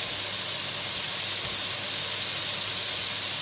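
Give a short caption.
Shredded carrots and mushrooms sizzling steadily in hot oil in a wok.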